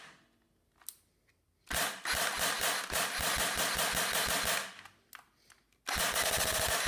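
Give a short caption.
Jing Gong G36C airsoft electric gun firing on full-auto: rapid runs of evenly spaced mechanical clicks from the gearbox cycling. Two short bursts come first.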